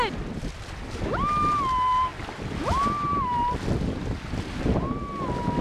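Wind on the microphone and rushing sea water at the bow of a sailing yacht under way. Three short, high whistle-like calls sound over it, each sliding up quickly and then held briefly.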